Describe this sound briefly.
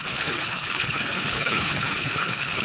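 Motorcycle ridden at highway speed, around 85 to 100 km/h: a steady rush of wind on the camera's microphone over the running engine, without a break.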